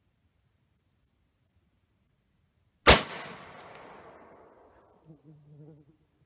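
One shot from a 20-gauge single-shot shotgun firing a .60-calibre round ball over a Pyrodex black-powder charge, about two and a half seconds in, its report echoing and dying away over about two seconds. A steady high insect buzz runs underneath.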